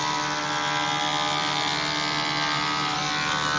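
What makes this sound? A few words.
thickness planer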